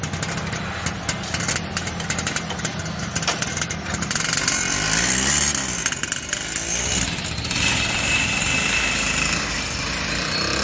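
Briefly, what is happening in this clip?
Engine of a motorized cargo tricycle running steadily as it pulls away.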